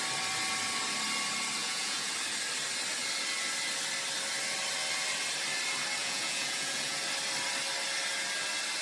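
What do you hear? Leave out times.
Sawmill saw running and cutting through timber.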